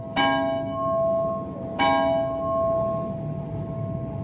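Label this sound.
church bell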